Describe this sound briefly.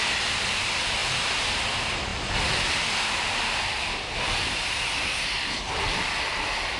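ČSD class 498.1 'Albatros' express steam locomotive hissing steam steadily.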